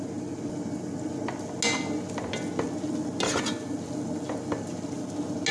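Wooden spatula stirring and scraping dried sabzi herb leaves as they sauté in a pot, over a steady low sizzle. Several sharp scrapes and knocks of the spatula against the pot ring out briefly.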